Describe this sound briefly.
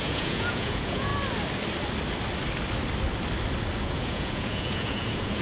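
Splash-pad fountain jets spraying and splashing steadily, with water noise throughout.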